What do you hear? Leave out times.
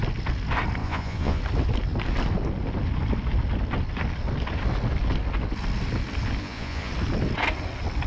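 Wind buffeting an action camera's microphone as a mountain bike rides fast down a dirt trail, an uneven rumble with tyre noise, and the bike knocking and rattling over bumps now and then.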